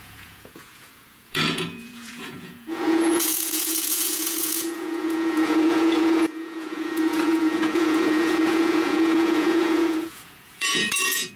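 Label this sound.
metal parts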